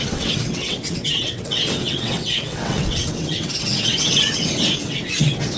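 Many budgerigars chattering and chirping steadily in their breeding cages, with brief flutters of wings.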